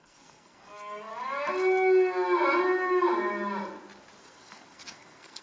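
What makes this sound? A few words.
elk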